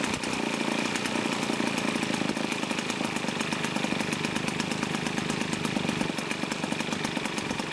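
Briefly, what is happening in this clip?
New Zenoah G62 single-cylinder two-stroke model-aircraft engine running in on a test stand, turning a 23x8 propeller.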